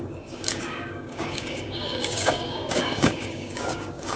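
Cling film being pulled off its roll and crinkled as it is handled, a run of soft crackles and clicks.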